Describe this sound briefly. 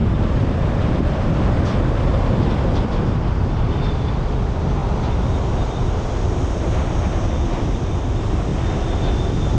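A car driving steadily, with a constant low rumble of road and tyre noise and wind buffeting the microphone.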